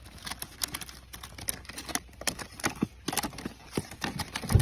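Stiff plastic craft-die and embossing-folder packets clicking and clacking against each other as a hand flips through them in a plastic storage box, irregular and several times a second, with one louder knock near the end.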